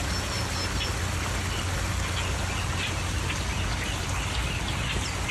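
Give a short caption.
Steady rushing of a small flowing stream, with about a dozen brief, sharp high calls from small animals scattered through it.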